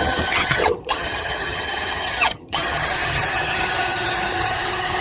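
Cordless drill driving the screw of a drill-powered log lift, backing it down: a steady motor whine in three runs, with short pauses about half a second in and just before halfway, stopping shortly before the end.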